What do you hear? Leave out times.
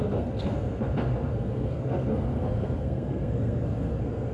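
Running noise of a JR East E531-series electric train at speed, heard from inside the passenger car: a steady noise of the wheels on the rails.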